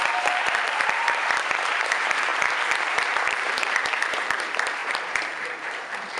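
Audience applauding: dense clapping from a large crowd, gradually dying down near the end.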